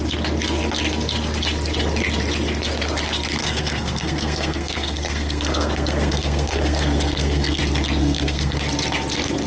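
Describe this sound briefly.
Several opossums chewing and smacking on mixed food from a dish: a dense run of quick, wet, irregular clicks, over a steady low hum.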